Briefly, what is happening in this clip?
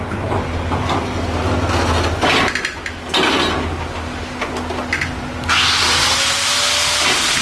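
1990 Mitsubishi passenger lift travelling up, heard from inside the car as a steady low hum.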